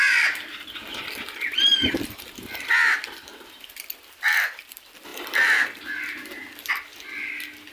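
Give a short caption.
A flock of house crows cawing.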